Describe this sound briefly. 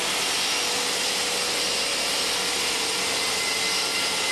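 Steady, loud din of sawmill machinery.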